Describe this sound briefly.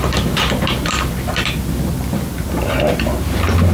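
Scattered light metallic clicks and taps from a piston-puller tool being twisted and handled on a brake caliper, working a stuck caliper piston loose.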